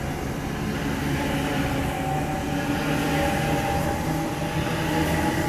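Sydney Trains double-deck electric passenger train running along the platform, with a steady electric motor hum of several held tones over the rumble of wheels on rail.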